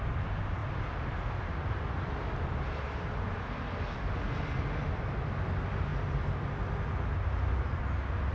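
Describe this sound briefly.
ATR 72-600 turboprop airliner on final approach, its two turboprop engines a steady distant drone that grows a little louder as it nears, over a low rumble.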